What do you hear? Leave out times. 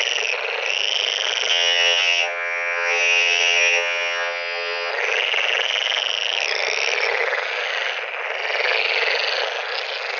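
A chorus of many frogs calling.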